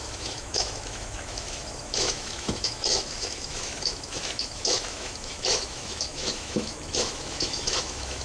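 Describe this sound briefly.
Shredded cabbage and carrot with mayonnaise dressing being tossed in a large stainless steel mixing bowl: irregular stirring strokes of the moist shreds.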